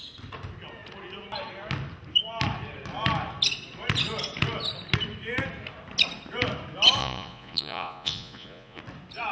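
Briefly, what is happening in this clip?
A basketball bouncing on a hardwood court, many sharp bounces at an irregular pace as it is dribbled and shot.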